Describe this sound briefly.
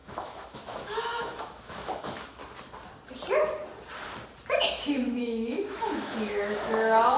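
A Newfoundland dog vocalizing in drawn-out, wavering howl-like calls.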